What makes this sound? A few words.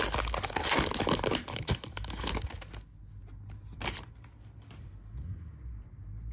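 card pack wrapper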